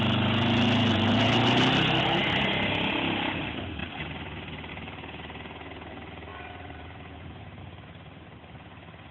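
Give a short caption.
Moto Morini Excalibur V-twin motorcycle exhaust.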